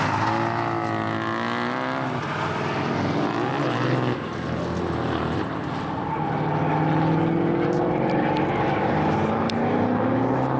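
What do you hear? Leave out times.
Drift cars at full throttle, their engines revving up and down again and again through the corners, with tyres squealing as the cars slide.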